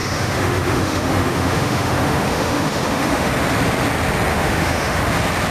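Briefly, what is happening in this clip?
Steady highway traffic noise: engines and tyres of cars, motorcycles and heavy trucks passing on a busy multi-lane road.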